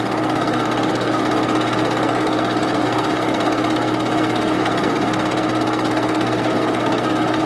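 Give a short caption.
8mm film projector running steadily: a constant mechanical whir and hum that holds one pitch throughout.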